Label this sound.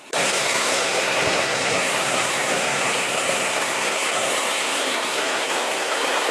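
stream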